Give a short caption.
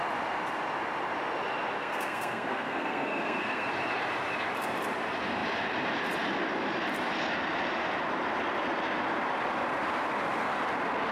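Four rear-mounted Soloviev D-30KU turbofans of an Ilyushin Il-62M at takeoff power, making a loud steady jet roar.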